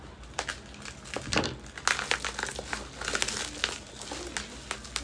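Packaging crinkling and rustling as it is handled: irregular crackles, busiest from about half a second in to near four seconds, then thinning out.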